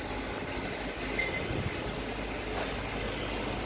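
Steady mechanical rumble and low hum of ship and quayside machinery during cargo loading, with a brief high squeal about one and a half seconds in.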